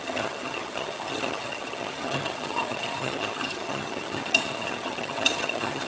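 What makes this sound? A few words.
washing machine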